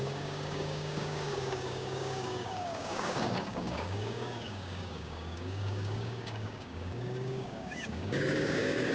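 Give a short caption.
SDLG wheel loader's diesel engine working, its pitch falling and rising as the throttle changes.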